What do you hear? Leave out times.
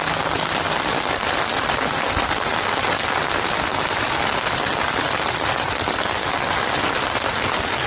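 Steady rain falling on open water: a dense, even hiss of many drops striking the surface, flecked with fine individual ticks.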